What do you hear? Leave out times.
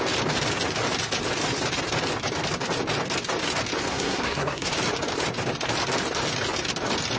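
Hail and rain falling hard: a dense, steady patter of many small impacts on a hard surface.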